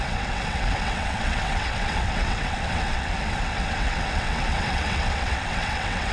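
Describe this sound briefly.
Small motorcycle engine running while riding at road speed, with wind buffeting the microphone.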